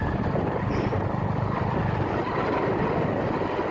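Steady rumble and rush of a vehicle moving along a dirt road, with wind noise on the microphone; it starts abruptly and runs on evenly.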